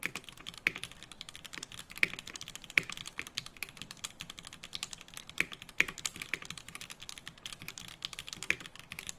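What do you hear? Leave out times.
Fast continuous typing on a Klippe T R4 mechanical keyboard with stock Mauve switches on an aluminium plate, damped by case foam, with GMK Botanical keycaps: a dense, steady stream of keystroke clacks.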